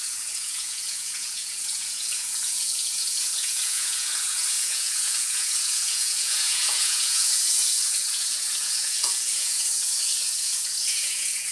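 Floured boneless beef short ribs sizzling steadily in hot oil in a skillet as they are browned and turned, with a couple of faint clicks partway through.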